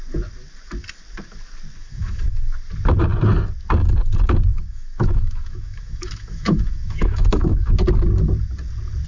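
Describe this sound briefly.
Water slapping and splashing around a small boat at sea, over a heavy low rumble.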